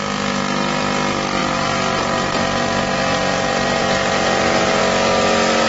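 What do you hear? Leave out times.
Garden pulling tractor's engine running loud and hard, its pitch slowly sinking through the run as the engine is pulled down under the load of the sled.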